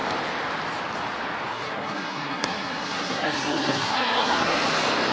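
Steady road traffic noise from passing vehicles, with faint voices in the background.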